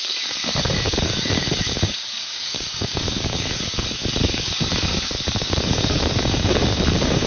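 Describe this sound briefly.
Handheld angle grinder with a sanding disc running at speed against the cut edge of a granite slab, a steady high whine with grinding hiss.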